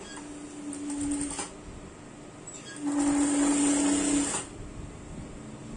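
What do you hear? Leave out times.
Electric sewing machine stitching in two short runs with a steady motor hum.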